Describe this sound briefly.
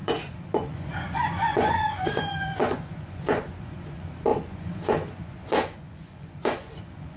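Cleaver chopping tomatoes on a wooden board.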